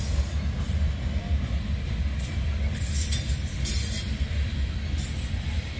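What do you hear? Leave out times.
Freight train rolling past with a steady low rumble, and a high wheel squeal that comes and goes several times.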